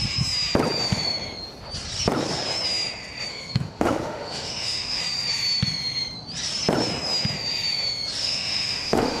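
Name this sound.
firework barrage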